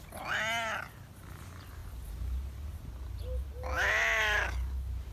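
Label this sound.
cat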